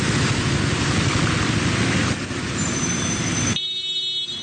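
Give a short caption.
Road traffic on a flooded street: motor vehicles running through standing water, engine noise mixed with the wash of tyres in the floodwater.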